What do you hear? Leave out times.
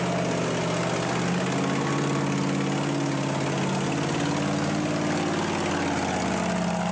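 Big-tire mud truck's engine running hard at high, steady revs while churning through deep mud, its pitch shifting a couple of times.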